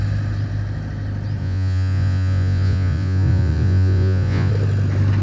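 JCB backhoe loader's diesel engine running steadily with a deep, even hum, a little louder in the second half.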